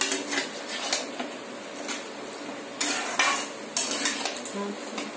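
Metal spoon stirring and scraping chicken masala around a metal kadai in irregular strokes, over a steady sizzle of frying.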